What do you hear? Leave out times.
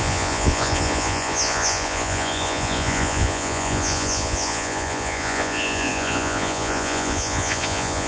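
Rural outdoor ambience: a steady high-pitched drone of insects over a constant low rumble.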